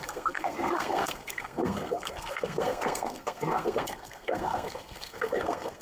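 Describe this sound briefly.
Stream water splashing and dribbling in short, irregular splashes as a fishing net is pulled and handled in the water.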